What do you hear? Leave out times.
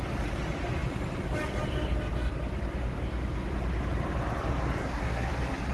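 Steady low road and engine noise heard from inside a moving car on a highway.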